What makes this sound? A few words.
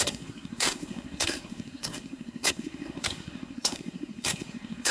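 strikes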